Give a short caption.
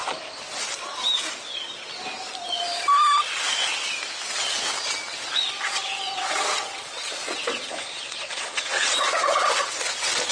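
Scattered short animal calls, chirps and clucks, over a quiet outdoor background.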